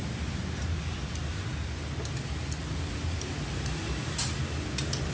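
Steady low background rumble, like street traffic, with a few light clicks of eating utensils against a bowl about two seconds in, midway, and near the end.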